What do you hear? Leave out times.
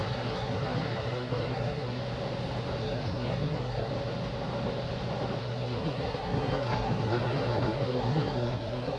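Sound of a JR East 205-series electric commuter train.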